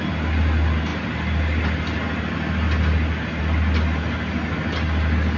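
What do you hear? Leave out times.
Fishing boat's inboard engine running steadily under way, heard from on board.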